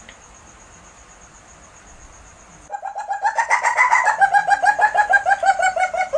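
Civet (musang) calling in heat, a mating call: a rapid run of pulsed calls, about eight a second, starting about two and a half seconds in, rising a little and then falling slowly in pitch for about three and a half seconds before stopping abruptly.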